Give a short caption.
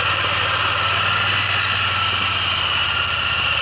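ATV engine running steadily at low revs as the quad creeps along a rough, rocky trail, a low drone with a steady higher whine over it.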